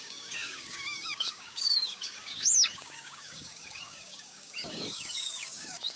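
Many young children shrieking and calling over each other. One loud, high squeal rises and falls about two and a half seconds in.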